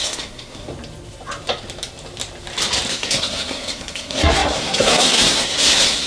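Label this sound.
plastic wrap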